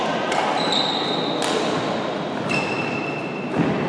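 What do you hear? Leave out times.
Badminton rally in an echoing sports hall.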